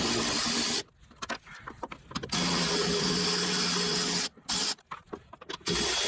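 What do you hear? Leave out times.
A Milwaukee cordless electric ratchet spinning out the battery tray's 13 mm bolts in five short runs of steady whirring.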